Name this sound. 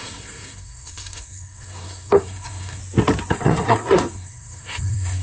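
plastic basin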